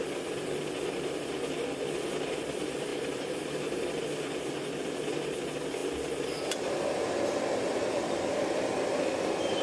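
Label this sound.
hammer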